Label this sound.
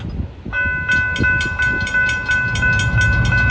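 crossing bell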